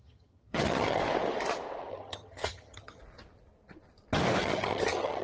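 Two shots from a Remington 870 12-gauge pump-action shotgun, about three and a half seconds apart, each with a long echo fading over a second or so. A few short sharp clacks fall between and after the shots.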